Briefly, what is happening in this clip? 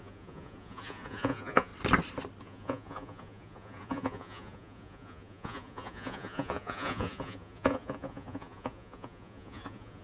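Stiff paper pages of an album photobook being turned by hand.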